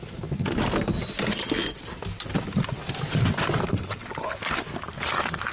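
Irregular clicks, knocks and rustling of someone getting out of a car, with the door unlatching and swinging open.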